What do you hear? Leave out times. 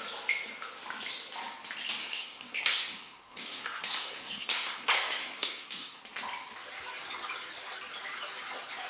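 Water splashing and dripping in a limestone cave.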